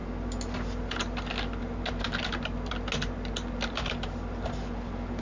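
Typing on a computer keyboard: a quick, irregular run of keystrokes starting about half a second in and stopping about four and a half seconds in, over a faint steady hum.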